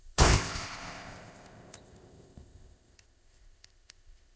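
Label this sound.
revolver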